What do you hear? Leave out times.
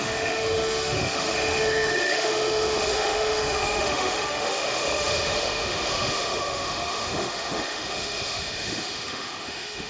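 Jet airliner engines, loud, with steady whining tones over a dense rush.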